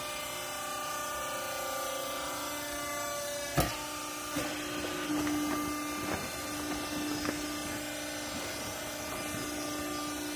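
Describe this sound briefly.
Vertical hydraulic clothing baler's electric motor and hydraulic pump running with a steady hum as the press plate compresses clothing.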